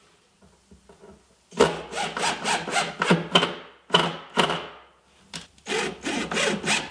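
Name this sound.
drill and table saw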